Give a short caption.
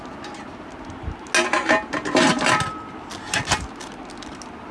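Stainless steel lid of a Bergner triply pressure cooker being handled.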